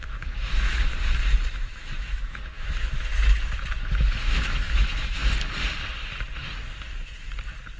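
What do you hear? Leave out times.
Skis carving and scraping down steep snow: a swishing hiss that swells and fades with each turn.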